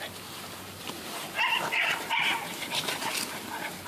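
Puppies barking while play-fighting: three short, high yips in quick succession about one and a half seconds in, and another near the end.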